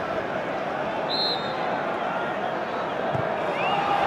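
Steady background noise of a large football stadium crowd, with a short high tone about one and a half seconds in.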